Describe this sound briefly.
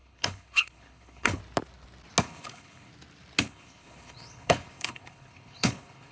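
Machete chopping into a woody stem.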